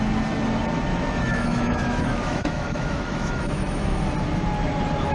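Onboard sound of the Forze hydrogen-electric race car at speed: a high electric-drivetrain whine that glides down in pitch as the car comes off the power and slows, over steady wind and tyre rumble.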